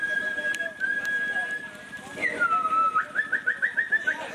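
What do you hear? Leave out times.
A tune whistled into a microphone.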